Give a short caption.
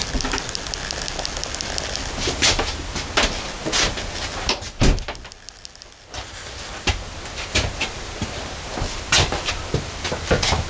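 Handheld camera handling noise inside a small room: irregular clicks, knocks and rubbing.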